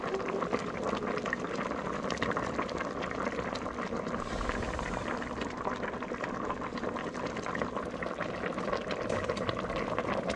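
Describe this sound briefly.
Large steel pot of fish soup boiling hard.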